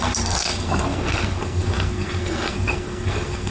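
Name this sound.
chewing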